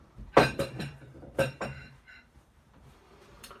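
A few sharp clinks and knocks of crockery and cutlery, the loudest about half a second in, a pair around one and a half seconds, and one more near the end.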